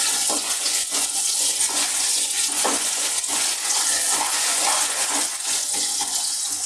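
Chopped onions sizzling in hot oil in a nonstick pan, with a steady hiss and the frequent light scrapes of a spatula stirring them.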